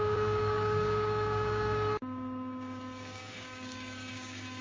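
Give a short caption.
Woodworking machinery running: a power-fed wood moulding machine gives a steady high motor whine over a low hum.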